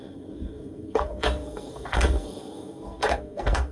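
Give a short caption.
Scattered sharp clicks and light knocks of AAA batteries being handled and pressed into the plastic battery compartment of a slim wireless keyboard, and of the battery cover being picked up.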